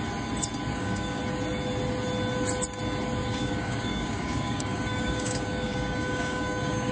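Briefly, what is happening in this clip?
Steady machinery drone with several constant whining tones over it, and a few light knocks.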